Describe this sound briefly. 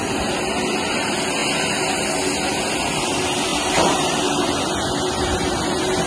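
Handheld electric polishing machine running steadily: a continuous motor hum over a broad rushing noise.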